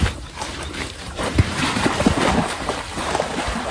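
Water splashing and sloshing in irregular slaps as a large fish thrashes in a net in shallow, muddy water, busiest in the middle.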